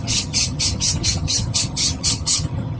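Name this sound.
spray bottle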